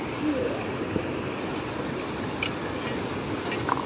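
Steady rush of a shallow river flowing over stones and gravel, with a couple of faint ticks and distant voices now and then.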